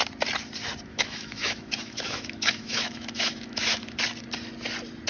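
A hoe scraping and chopping through wet concrete mix in a mixing tub, in repeated strokes about two to three a second. A steady low hum runs underneath.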